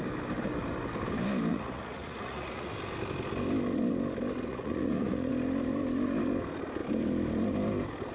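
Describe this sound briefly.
Off-road dirt bike engine revving hard under load, the revs climbing and falling continually as the throttle is worked, with the throttle shut briefly a few times.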